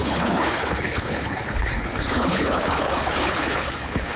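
Small waves washing and lapping on a gravel shore, a steady rush of water noise.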